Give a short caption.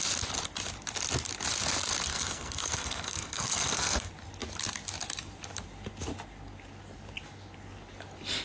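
Crackling, rustling handling noise close to the microphone, with scattered clicks.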